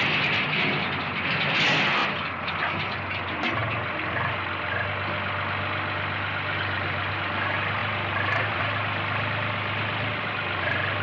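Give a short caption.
Farm tractor's diesel engine running steadily, heard close up from the driver's seat beside the exhaust stack.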